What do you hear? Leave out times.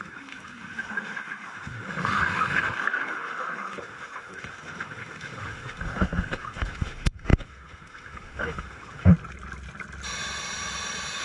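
Scuba diver's breathing heard underwater: two hissing inhalations through the regulator and bubbly exhalations with crackling bubble pops, over a steady underwater hiss.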